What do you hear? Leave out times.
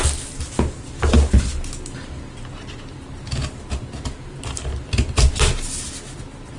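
Plastic shrink wrap being cut and torn off a sealed trading-card hobby box: irregular crinkling and tearing with sharp clicks and taps as the box is handled.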